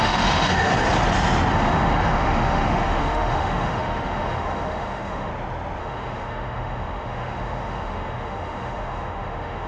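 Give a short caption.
BMW M3 F80's twin-turbo straight-six, fitted with an Eventuri carbon intake, revved several times, its pitch climbing with each rev.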